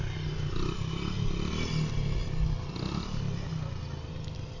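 A child's small dirt bike engine running at low throttle, heard faintly under a choppy low rumble on the microphone.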